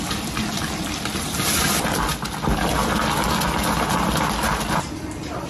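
Candy sugar syrup boiling and bubbling in a copper pot as a wooden paddle stirs it, with a dense crackle that grows louder about one and a half seconds in and drops back near the end.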